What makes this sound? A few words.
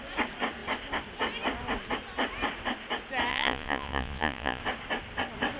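steam locomotive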